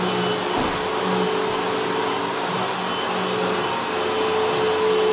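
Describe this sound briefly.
Vacuum cleaner running steadily on a rug, its motor whine shifting slightly in pitch a couple of times.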